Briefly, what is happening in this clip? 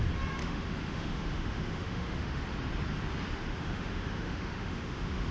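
Steady low background rumble with no clear source.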